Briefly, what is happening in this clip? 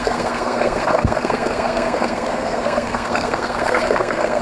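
Drinking-fountain water jet running and splashing steadily over a macaque's hands and mouth.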